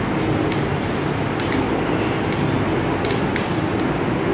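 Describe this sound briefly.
Automatic solder-feed soldering gun working as solder is fed to the tip: a scattering of short clicks at uneven intervals, some in quick pairs, over a steady background hum.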